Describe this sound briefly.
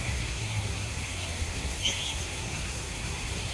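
Steady low background rumble with short, faint, scattered bird chirps throughout.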